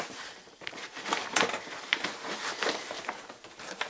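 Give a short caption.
Crinkling and rustling of a soft 3D printer enclosure's foil-lined fabric as a rod frame is worked down into its corners.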